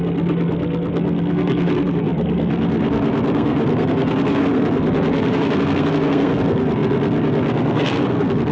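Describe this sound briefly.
AMC 360 two-barrel V8 idling with the driver's-side exhaust manifold removed, the exhaust coming straight out of the open head ports: really loud.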